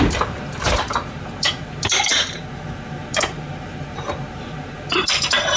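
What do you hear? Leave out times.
Ceramic plates and bowls clinking and knocking against each other as they are stacked onto cupboard shelves, in irregular clusters of sharp clinks.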